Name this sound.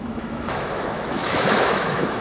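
wind and waves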